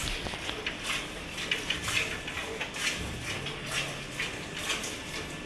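Milk squirting from a cow's teats into a steel bucket by hand milking, in short rhythmic squirts about two to three a second. A short metallic clink sounds at the very start.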